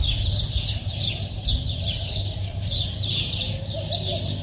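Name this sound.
bird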